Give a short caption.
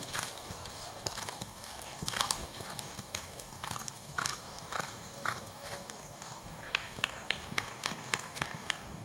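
Thoroughbred horse galloping on turf.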